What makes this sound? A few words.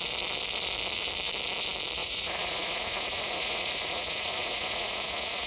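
welding arc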